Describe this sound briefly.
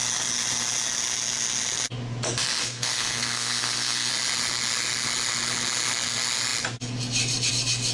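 Arc welding rebar braces to steel: a couple of short tack strikes.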